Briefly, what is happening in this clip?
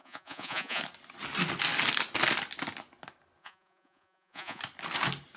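Clear plastic bags crinkling as hands handle the filament spools sealed in them.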